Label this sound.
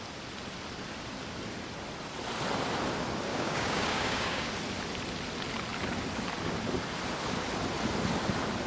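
ocean waves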